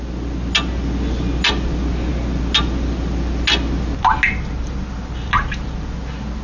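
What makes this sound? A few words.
clock, dripping faucet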